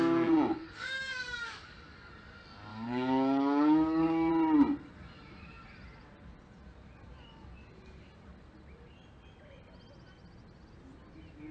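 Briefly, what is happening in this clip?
Cows mooing.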